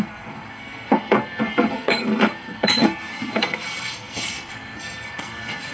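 Plastic toiletry bottles knocking and clinking as they are handled and set down on a shelf: a quick run of sharp knocks between about one and three seconds in.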